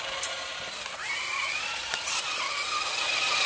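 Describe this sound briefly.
Toy RC rock crawler's electric drive motors and gearing whining as it drives, the pitch rising and falling with the throttle.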